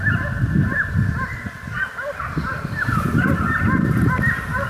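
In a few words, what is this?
dog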